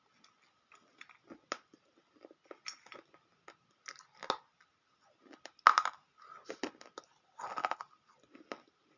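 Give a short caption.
Crunchy bites and chewing of dry baked clay pieces, close to the microphone.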